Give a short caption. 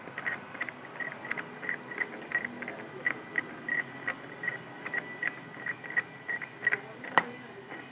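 Steel threaded rod of a homemade vise being turned by hand in its square nut and jaw.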